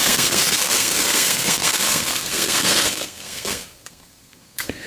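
Bubble wrap crinkling and rustling as it is handled and pulled open, fading out after about three seconds. A single sharp click sounds near the end.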